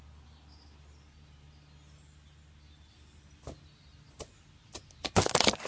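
A football kicked with a thud about three and a half seconds in, then near the end a burst of loud knocks and rattling as the ball strikes the camera and knocks it over onto the muddy ground. A low steady rumble runs underneath before the kick.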